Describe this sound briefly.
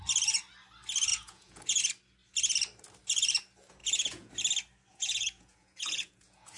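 Budgerigar chicks begging for food as the mother feeds them.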